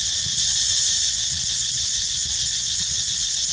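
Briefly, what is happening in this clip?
Steady, high-pitched chorus of insects, shrill and unbroken, with a faint fast pulsing in places. A low rumble runs underneath.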